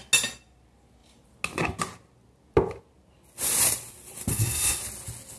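Metal knife and fork clinking and scraping against a glass bowl while eating: a few sharp separate clinks, then a longer, louder noisy stretch about three and a half seconds in.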